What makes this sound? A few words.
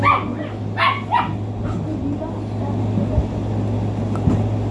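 dog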